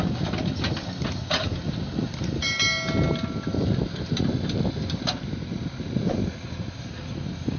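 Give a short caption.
JCB 3DX backhoe loader's diesel engine running steadily under load as the backhoe arm digs soil.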